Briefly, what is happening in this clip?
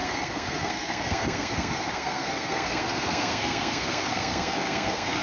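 Sea surf breaking and washing over rocks in the shallows.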